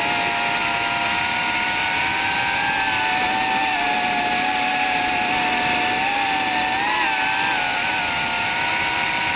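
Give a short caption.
Small FPV drone's brushless motors whining, heard close-up through its onboard camera.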